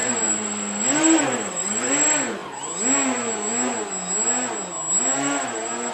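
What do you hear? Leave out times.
Small RC hovercraft's motor and propeller whining, the pitch rising and falling over and over as it is driven.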